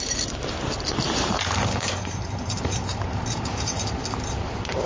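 Metallic jingling of a cat's collar charm, dense in the first half second, then a few scattered clicks and knocks as the cats move about on a wooden floor.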